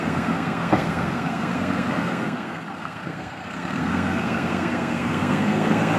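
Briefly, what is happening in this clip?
JCB 3DX backhoe loader's four-cylinder diesel engine running under working load as the backhoe digs.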